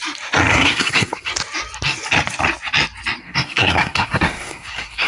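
Young blue-grey Staffordshire terrier panting hard in uneven puffs while gripping and tugging a bungee spring-pole toy.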